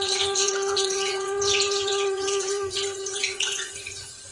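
Hot oil sizzling and spitting in irregular crackles around whole stuffed tomatoes being shallow-fried in a kadhai. A steady tone hums along with it and stops near the end.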